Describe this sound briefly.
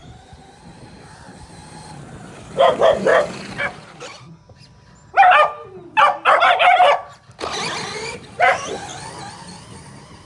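Bedlington Terriers barking in several bursts while a brushless RC car's electric motor whines, rising and falling in pitch as it speeds up and slows across the lawn.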